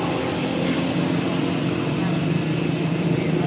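Steady low engine drone, like a motor running at constant speed, with a thin steady high tone above it.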